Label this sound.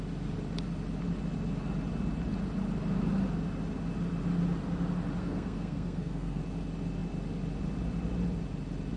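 laser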